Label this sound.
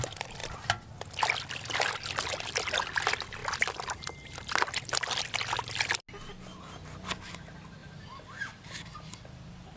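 rooster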